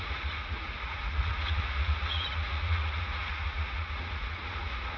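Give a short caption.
Steady wind buffeting and rushing over a helmet-mounted camera's microphone on a fast bicycle ride, a deep rumble under a constant hiss.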